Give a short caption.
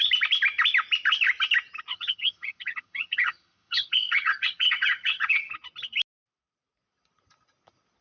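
Stripe-throated bulbul singing.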